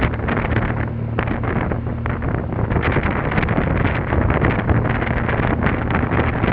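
Wind buffeting the microphone of a camera riding on a BMW R 1200 GS Adventure motorcycle, over the steady low drone of its boxer-twin engine cruising at low speed. The wind noise eases about a second in and picks up again about three seconds in.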